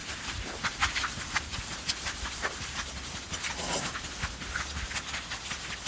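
Footsteps of a person walking on a wet tarmac path: irregular soft taps and scuffs, about two a second, over a low rumble.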